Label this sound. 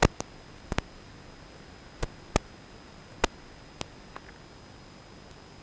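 radio static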